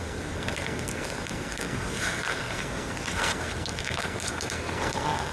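Pages of a hardcover picture book being handled and turned: faint paper rustling with small crinkles and ticks, the loudest crinkle about two and a half seconds in.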